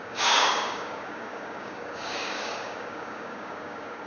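A man breathing hard with exertion while pedalling an exercise bike: a loud, sharp exhale, like a snort, about half a second in, then a softer breath around two seconds in.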